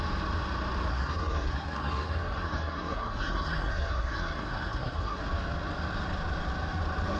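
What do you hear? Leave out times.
Rental go-kart engine running at racing speed, its pitch slowly rising and falling through the corners, with a steady low rumble of wind on the onboard microphone.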